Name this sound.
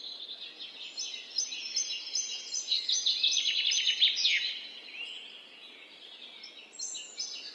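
songbird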